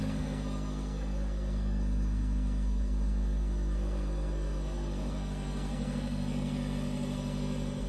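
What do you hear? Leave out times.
Supercharged 1994 Subaru Sambar's four-cylinder engine running at a raised, steady speed.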